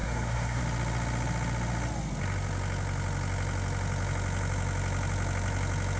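Takeuchi TB070 excavator's diesel engine running steadily, heard close up at the open engine bay. Its note drops slightly about two and a half seconds in.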